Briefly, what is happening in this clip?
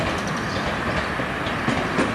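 JR West 213 series electric train rolling slowly through pointwork over a steady rumble, its wheels clacking irregularly over rail joints and switches.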